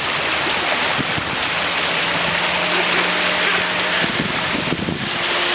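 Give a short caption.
Fast flood water rushing over a shallow riverbed.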